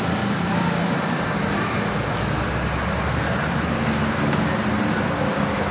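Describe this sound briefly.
Steady background noise: an even hiss over a low, continuous hum, with no distinct events.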